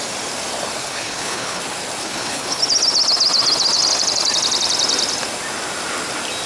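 A small songbird singing one fast, high trill of about a dozen notes a second, lasting about three seconds and starting a little after two seconds in, loudest at its start and fading toward its end, over faint steady outdoor background noise.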